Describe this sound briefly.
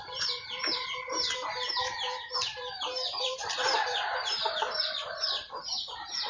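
Chickens clucking and calling.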